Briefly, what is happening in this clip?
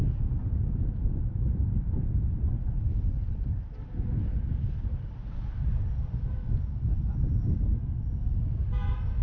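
Wind buffeting a bike-mounted action camera's microphone over city traffic while riding a fixed-gear bike, a steady low rumble throughout.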